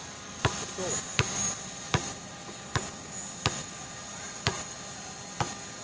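Basketball dribbled on a hard outdoor court, about nine faint, evenly spaced bounces roughly every three-quarters of a second, picked up from a distance by the drone controller's microphone.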